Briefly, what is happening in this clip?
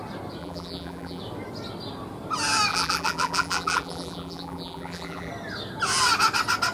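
Rock hyrax calling.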